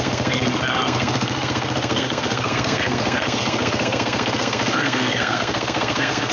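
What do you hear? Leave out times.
Yamaha WR450F single-cylinder four-stroke engine idling steadily.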